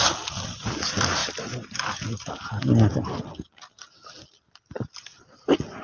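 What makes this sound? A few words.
brush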